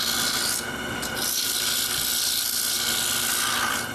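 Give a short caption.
Coarse 60-grit sandpaper held against a wooden sphere spinning in a small lathe gives a continuous scratchy hiss over the lathe motor's steady whine.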